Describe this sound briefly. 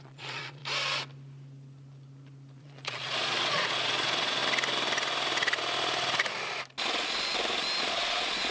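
Cordless drill with a long auger bit boring through a thick wooden block, drilling out the hole where a broken handle sat. It starts with a few short trigger bursts.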